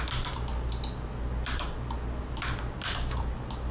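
Computer keyboard keys and mouse buttons clicking at an irregular pace, about a dozen separate clicks, over a faint steady low hum.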